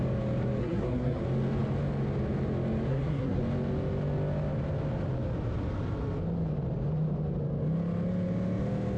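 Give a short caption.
Dirt-track sportsman modified race car's engine under racing load, heard from on board. The pitch climbs and drops again and again as the car accelerates and lifts around the oval.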